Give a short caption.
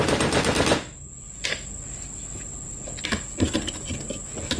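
A rusty metal part of an old electric angle grinder rapped hard and fast against the steel jaw of a bench vise, metal on metal, in about a dozen short runs of quick knocks with brief pauses between them.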